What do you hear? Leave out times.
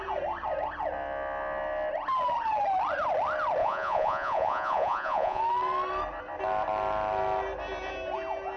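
Several fire engine sirens sounding together, loud.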